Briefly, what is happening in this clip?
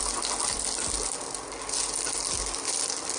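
Spaghetti frying in oil with bacon in a nonstick pan, sizzling steadily, while a wooden spatula stirs and tosses it, with scattered knocks of the spatula against the pan.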